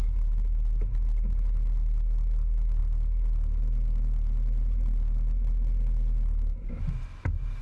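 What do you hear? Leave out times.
Loud, steady low rumble of vehicle engines and road noise beside a lorry in slow traffic.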